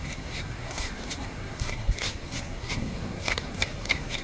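Knife scraping the skin off a chayote root, a run of short, crisp scrapes a few times a second.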